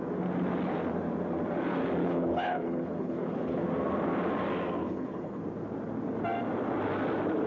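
Busy street traffic: cars driving past close by, the noise swelling and fading as each one goes by. A short car-horn toot sounds about two and a half seconds in, and another comes a few seconds later.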